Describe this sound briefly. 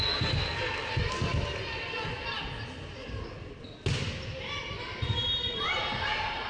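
Volleyball rally on a gym's wooden floor: the ball is struck with sharp smacks.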